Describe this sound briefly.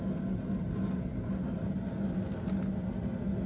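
Steel tongs and workpieces clinking on a steel anvil.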